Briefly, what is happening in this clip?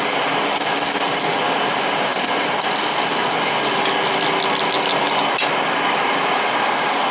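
Aerosol spray can of chassis paint hissing in short, irregular bursts over a steady faint background hiss.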